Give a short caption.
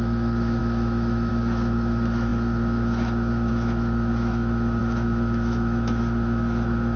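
Steady electrical hum of a rolled ice cream cold-plate machine's refrigeration unit running, with faint scrapes and taps of metal spatulas on the frozen steel plate.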